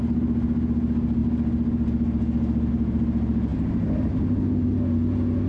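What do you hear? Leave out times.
Dirt late model's GM 602 crate V8 running at low, steady revs from inside the cockpit as the car rolls slowly.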